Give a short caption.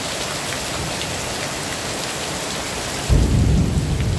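Heavy rain falling steadily.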